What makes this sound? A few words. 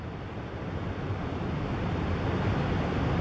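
ocean surf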